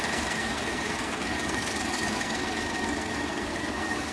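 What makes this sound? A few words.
diesel locomotive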